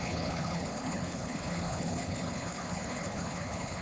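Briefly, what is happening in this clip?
Kubota KAR90 tracked rice combine harvester running under load as it cuts and threshes rice: a steady engine drone with a high mechanical whine from the threshing works.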